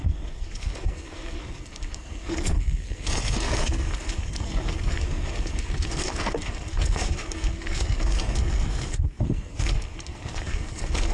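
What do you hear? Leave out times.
Mountain bike ridden fast down a dirt trail, heard from a camera on the bike or rider: wind rumbling on the microphone and tyres rolling over dirt, with frequent sharp knocks and rattles as the bike hits bumps.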